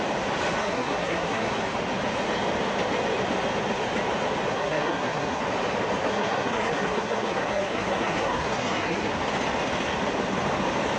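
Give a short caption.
Double-stack intermodal freight train passing.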